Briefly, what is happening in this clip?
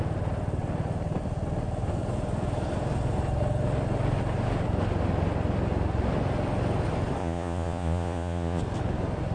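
Royal Enfield Hunter 350's single-cylinder engine running on the move, heard close from the riding position.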